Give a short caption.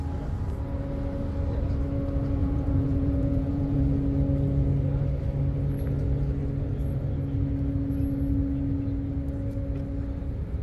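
A motor vehicle engine running steadily at idle.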